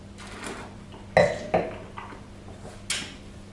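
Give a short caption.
A wine taster sniffing and sipping red wine from a glass: a handful of short, breathy sniffs and slurps with small mouth clicks, separated by quiet gaps.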